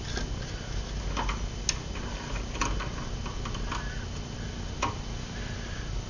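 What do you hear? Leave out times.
Window blind slats clicking lightly several times over a low steady rumble; no siren is heard.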